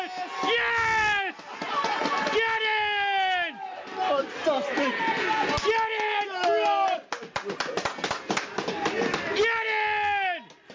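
Men shouting and cheering a goal in long cries that fall in pitch, one after another, with a spell of hand clapping about seven and a half seconds in, then one more cheer.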